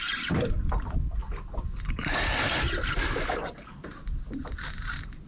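Water lapping and sloshing against the side of a small boat, with a steady low rumble and a few faint ticks; the hissing swell is strongest a little after two seconds in.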